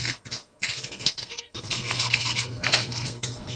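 Scratchy rubbing and light taps of a hand and marker on a small whiteboard, in short irregular strokes.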